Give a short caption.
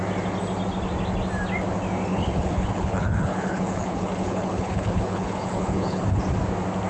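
Outdoor nature ambience: scattered bird calls and occasional low knocks over a steady hiss and low hum.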